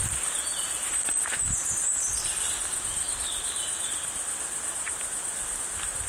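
Insects chirring steadily in a high-pitched drone, with a few faint gliding calls about one and a half seconds in and a low rustling rumble near the end.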